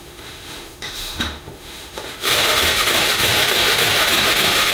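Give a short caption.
Kitchen food-preparation sounds on a wooden surface: a brief scrape, scattered light knocks and rubbing.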